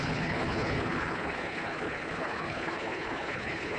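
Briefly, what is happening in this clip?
Parked FDNY ambulances and a rescue truck with their engines idling, a steady heavy engine hum.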